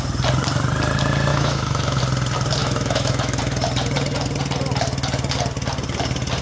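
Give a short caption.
A vehicle engine idling steadily close by.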